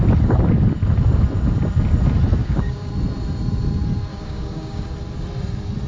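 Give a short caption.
DJI Mavic quadcopter flying close by.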